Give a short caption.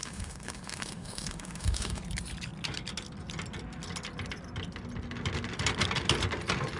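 A ring of keys jangling and clinking with many small metallic clicks as they are sorted through by hand.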